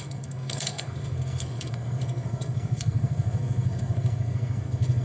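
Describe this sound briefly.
Sharp clicks and snaps of a metal spudger prying apart a keypad mobile phone's plastic housing, scattered irregularly.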